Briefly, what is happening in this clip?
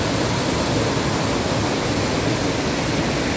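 Steady rush of white water pouring over rocks in river rapids and a low cascade.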